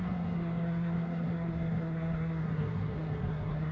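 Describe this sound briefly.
1979 Scorpion Whip TKX 440 snowmobile's Cuyuna 440 two-stroke twin running steadily under way.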